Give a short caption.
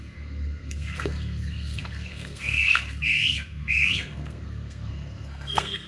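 Bare feet splashing and squelching through shallow muddy water, in scattered steps.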